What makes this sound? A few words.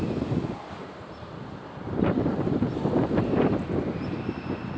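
ambient noise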